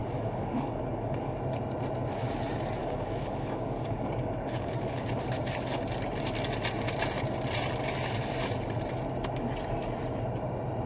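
Steady low hum of a parked car idling. Paper food wrapper rustling and crinkling from about four to nine seconds in.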